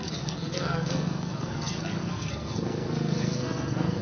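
People talking nearby in a busy outdoor crowd. About three quarters of the way in, a steady engine hum comes in under the voices.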